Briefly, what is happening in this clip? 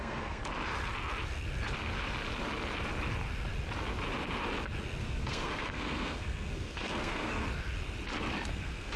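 Mountain bike descending a dirt trail at speed: wind rumbling on the camera microphone over tyre roar on dirt, with frequent knocks and rattles from the bike over bumps.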